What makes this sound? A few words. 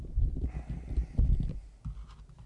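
keyboard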